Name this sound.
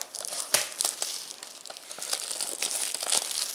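shrink-wrap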